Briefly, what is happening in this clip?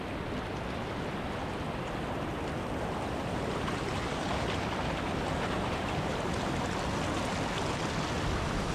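River rapids rushing over rock ledges: a steady wash of water noise.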